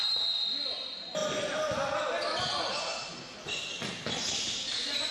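A basketball being bounced on an indoor court during a game, with players' voices and calls. The sound echoes in a large sports hall.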